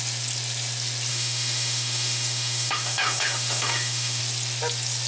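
Breaded rock cod fillets frying in oil in a cast-iron skillet: a steady sizzle with a few sharp crackles about two and a half to three and a half seconds in, over a steady low hum.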